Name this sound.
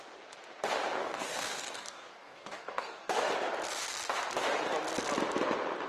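fireworks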